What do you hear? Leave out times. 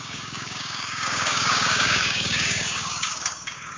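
A motor vehicle passing along the road.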